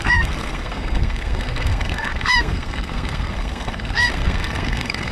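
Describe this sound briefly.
Snow geese calling.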